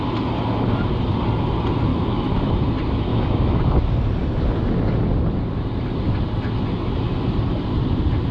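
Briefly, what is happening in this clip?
Four-wheel-drive farm tractor's diesel engine running steadily while it pulls a strip-till bar.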